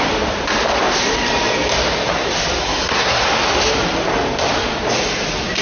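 Sharp slaps and thuds of karate conditioning strikes landing on partners' bodies, echoing in a large gymnasium hall. A loud impact opens the stretch and another comes about three seconds in, with fainter knocks between.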